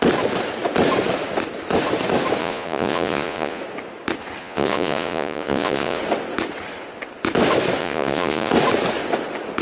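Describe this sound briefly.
Zena Kracherblitz firework battery firing shot after shot, each shot bursting into a cluster of rapid crackling pops.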